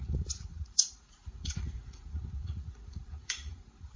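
Close-miked eating: chewing with wet mouth clicks and lip smacks, several sharp clicks standing out over soft low thuds, as fingers are licked clean.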